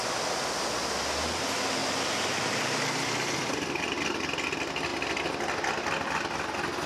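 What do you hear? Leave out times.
Scattered metal clicks and knocks of hand work on a car's rear wheel hub.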